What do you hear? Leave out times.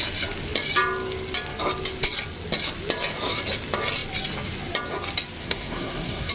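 Sliced onions and dried red chillies sizzling in hot oil in a wok, with a spatula repeatedly scraping and stirring them through the pan.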